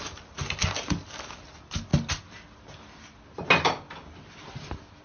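Plastic cling film crinkling and rustling in short irregular bursts as it is pressed and smoothed down over a bowl of dough.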